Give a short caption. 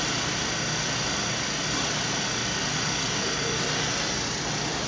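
Steady drone and hiss of the running wiped-film short-path distillation system's machinery, with faint steady high-pitched whines over a low hum.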